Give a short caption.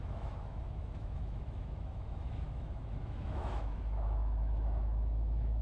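MAN TGX 470 truck heard from inside the cab while driving: a steady, deep diesel engine and road drone.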